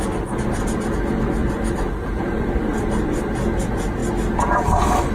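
Felt-tip marker scratching across paper in short, repeated colouring strokes.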